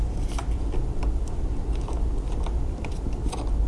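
Scattered small clicks and taps of hands working at wiring and plastic parts, unplugging a battery connector inside an InMotion V11 electric unicycle to cut its power.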